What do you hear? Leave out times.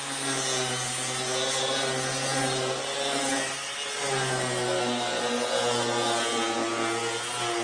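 Electric angle grinder with a soft flap disc, sanding cured epoxy squeeze-out off a fibreglassed wooden hull. It makes a steady motor whine under a grinding rasp, and the pitch wavers slightly as the disc bears on the surface.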